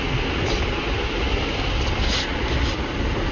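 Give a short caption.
Steady low background rumble.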